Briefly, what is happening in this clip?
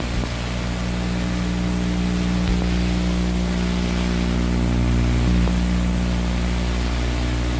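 Steady electrical hum with hiss on an old home-video tape's sound track.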